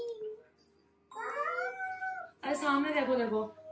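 A high-pitched, wordless call from a young child, drawn out and rising then falling, about halfway through, followed by a woman speaking briefly.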